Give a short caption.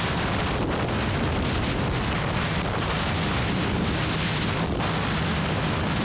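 Motorcycle engine running at steady high revs through a top-speed run, with heavy wind rushing over the microphone.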